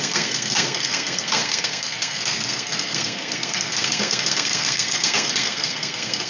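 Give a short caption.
K'nex ball machine running: plastic balls clicking and clattering along plastic tracks and through elements, with the continuous rattle of motor-driven lifts and gears.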